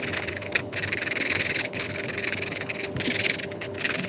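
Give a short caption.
Sandpaper scratching back and forth over the metal ends of AA Ni-MH battery cells, scouring off oxide so that solder will stick to them.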